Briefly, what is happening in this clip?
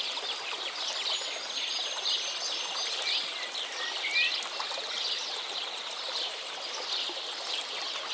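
Stream water flowing and gurgling steadily.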